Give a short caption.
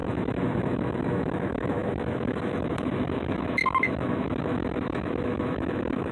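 John Deere S670 combine running steadily while harvesting wheat.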